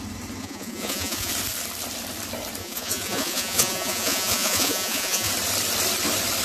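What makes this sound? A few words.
frying food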